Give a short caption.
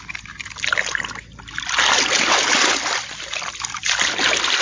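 A few light plastic clicks.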